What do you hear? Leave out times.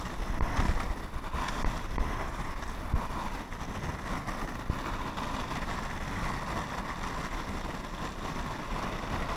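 Skateboard wheels rolling fast downhill on an asphalt path: a steady rumble, with scattered sharp clicks and knocks from the board and wind on the microphone.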